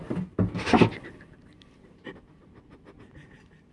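Cardboard box and packaging rustling and scraping as a hand digs in and pulls out a vacuum cleaner's wand, loudest about a second in, followed by a light click and softer handling noise.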